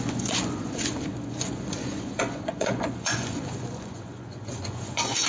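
Irregular metallic clicks and clinks of a T-bar socket wrench working the rear axle nut of an electric scooter, with a louder clatter of metal near the end.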